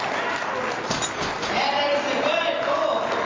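A loaded barbell is set down on the lifting platform with a single heavy thud about half a second in, after the deadlift lockout. Several voices are shouting over it.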